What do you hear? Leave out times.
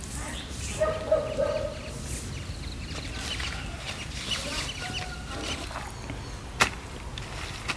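Bare hands patting and smoothing wet mortar over a leaf-lined sand mound: soft wet pats, scattered small clicks and leaf rustles.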